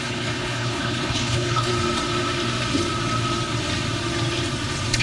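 Steady low hum and hiss of room and recording noise, with a faint held tone, and a brief tap about four and a half seconds in.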